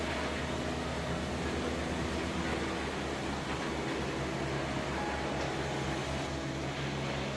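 Belt conveyor running steadily inside a refrigerated trailer, loading loose carrots that tumble off its end onto the pile, with a low mechanical hum under the rattle.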